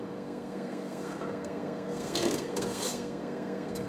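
Metal scraping and clatter from a chocolate guitar cutter, a scraper worked against its steel cutting wires and its frame handled: two short scrapes a little past the middle and a sharp click near the end, over a steady machine hum.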